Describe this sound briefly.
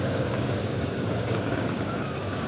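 Engines of a field of dirt-track race cars, heard faintly and far off.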